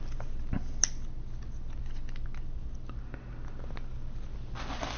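Scattered light clicks and handling noises as a bubble-wrapped package is handled, with plastic bubble wrap starting to rustle near the end.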